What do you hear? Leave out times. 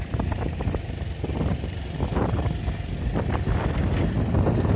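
Motorcycle riding on a dirt road.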